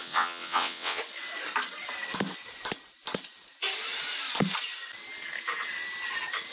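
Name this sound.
clamps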